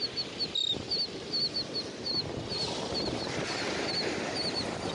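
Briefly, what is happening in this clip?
A flock of gulls and terns calling.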